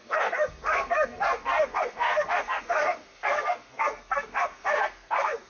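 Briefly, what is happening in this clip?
Several hunting dogs barking rapidly and without pause, their barks overlapping as they hold a wild boar at bay.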